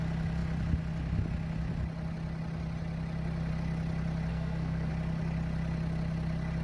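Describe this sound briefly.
A compact farm tractor's engine idling steadily.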